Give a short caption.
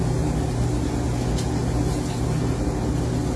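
Vibration plate exercise machine running with a steady motor hum.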